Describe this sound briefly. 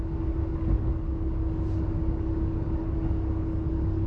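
Inside a KiHa 11 diesel railcar running at a steady speed: a constant engine and drive hum with a low rumble of wheels on rail, holding one pitch throughout.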